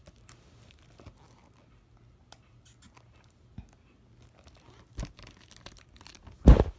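Plastic DVD case in cellophane shrink-wrap being handled and turned over: crinkling and rustling of the wrap with scattered small clicks, and a louder bump near the end.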